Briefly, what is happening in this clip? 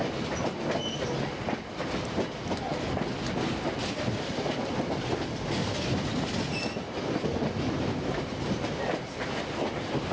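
Vintage railroad passenger coach rolling along the track, heard from aboard: a steady rumble full of small clicks as the wheels run over the rail joints. Brief high-pitched wheel squeals come several times.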